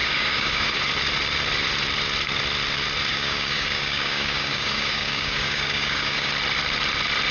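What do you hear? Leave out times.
Steady machinery hum and whine heard inside a container crane operator's cab.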